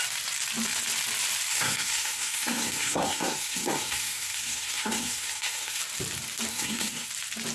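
Leftover rice frying in a pan, a steady sizzle, with a few scrapes and knocks of a metal spoon and spatula on the pans; the loudest knock comes about three seconds in.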